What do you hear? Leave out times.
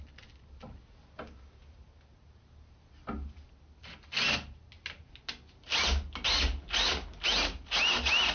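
DeWalt cordless drill boring out a stripped cylinder-stud hole in an aluminium two-stroke engine case with an 8.3 mm (21/64 in) bit, opening it up for a Helicoil thread insert. It runs in short trigger blips.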